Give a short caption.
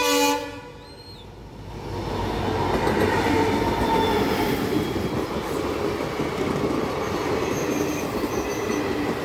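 Train horn blowing at a level crossing.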